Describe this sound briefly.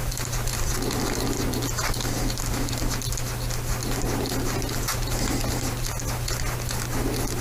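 Small hand screwdriver driving a tiny screw into a plastic model part: faint, irregular clicks and scratches of the bit and screw turning, with soft rustling from the fingers and a steady low hum underneath.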